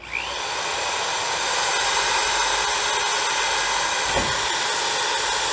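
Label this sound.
electric drill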